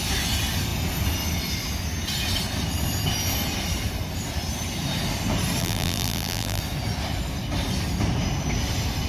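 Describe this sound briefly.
Union Pacific double-stack intermodal freight train rolling steadily past at close range: a continuous rumble of well-car wheels on the rails, with faint high-pitched wheel squeal and scattered clicks from the rail joints.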